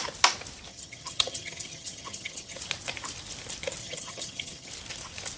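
Sticky glue-and-soap slime being stirred in a plastic bowl, giving off small irregular wet clicks, a few a second, the strongest just after the start. The slime is thickening as the Perwoll detergent activator is worked in.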